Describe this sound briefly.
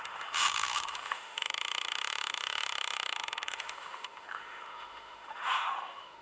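Overhead fishing reel clicking in rapid runs while a heavy fish is fought on the line.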